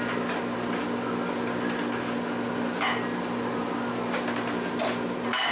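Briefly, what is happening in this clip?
Foam egg carton being opened and handled with gloved hands, giving a few sharp clicks and crackles, over a steady electrical hum from a kitchen appliance.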